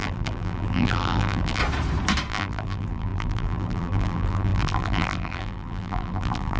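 Scattered clunks and clicks of airline hoses and fittings being handled, over a steady low rumble.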